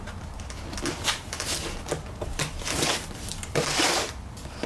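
Scissors cutting through sellotape on a cardboard box, with irregular sharp clicks and crackles of tape and cardboard.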